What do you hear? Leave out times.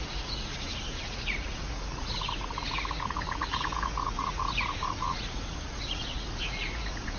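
Jungle ambience of animal calls over a steady hiss.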